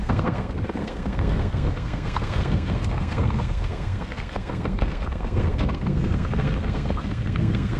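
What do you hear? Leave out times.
Mountain bike descending a rocky, leaf-strewn trail, heard from a handlebar-mounted action camera: wind buffets the microphone while the tyres run over stones and dry leaves and the bike rattles over the bumps.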